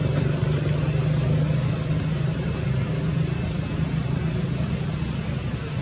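A steady low engine-like drone under an even hiss, with a constant thin high tone above it.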